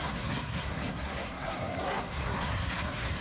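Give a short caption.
Kīlauea lava fountain erupting from a ground-level vent: a continuous low rumble with surging hiss and irregular sharp pops and cracks from bursting spatter.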